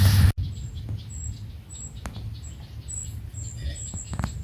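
Wood campfire crackling under a hanging cooking pot, cut off abruptly under half a second in; then short, high-pitched chirps repeating about twice a second over a quiet background.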